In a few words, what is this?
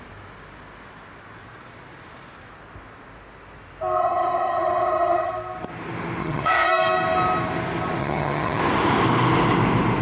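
diesel locomotive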